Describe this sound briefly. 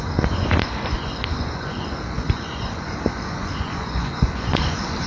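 Night insects chirping in a steady, pulsing trill, with a few sharp clicks.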